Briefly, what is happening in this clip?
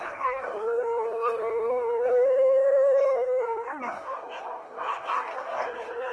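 Several huskies howling together in a chorus: one dog holds three long, steady howls while the others howl over it at wavering, overlapping pitches.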